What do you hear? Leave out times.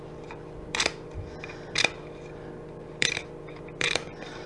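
Small round hand scraper scraping old glue residue off a teak chair rail around its dowels.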